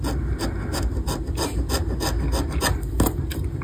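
Coin scraping the scratch-off coating of a lottery ticket: faint, quick rasping strokes, about four a second.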